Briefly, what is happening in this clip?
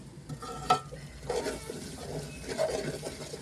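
Chicken and spice masala sizzling as it fries in a metal pot over a wood fire, stirred and scraped with a metal ladle, with sharp clinks of the ladle against the pot several times. The sizzle is the masala being roasted (bhuna) after dry spices and yogurt were added.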